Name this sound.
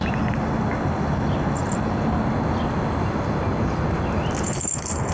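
dog collar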